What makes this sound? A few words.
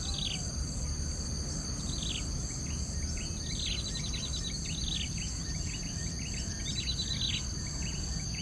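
insects and bird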